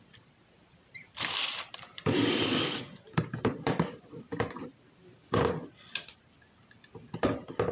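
A spinning fishing reel being handled against its cardboard box: two short rustles, then a run of irregular clicks and knocks, the sharpest about five and a half seconds in.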